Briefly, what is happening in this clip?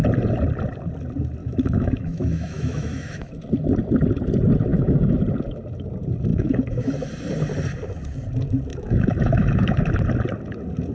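Scuba diver breathing through a regulator underwater, heard close.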